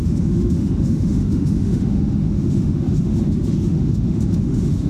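Steady airliner cabin noise: the deep, even rumble of jet engines and airflow heard from inside the passenger cabin in flight.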